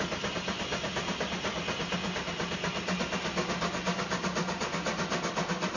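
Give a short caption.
Steam-powered sawmill running with a steady hum and ringing.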